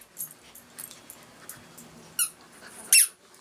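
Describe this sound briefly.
Australian shepherd puppy biting down on a squeaky ball.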